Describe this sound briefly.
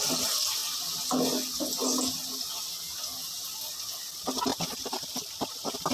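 Elephant foot yam slices frying in hot oil in an aluminium kadai, a steady sizzling hiss, with scattered clinks and scrapes of a steel slotted spoon against the pan and a steel colander as the golden-brown pieces are lifted out.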